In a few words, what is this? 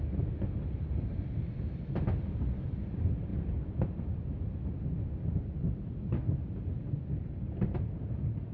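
fireworks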